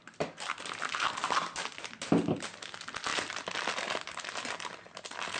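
Thin plastic wrapper crinkling and crackling without a break as hands pull and peel it off a small plastic toy bottle.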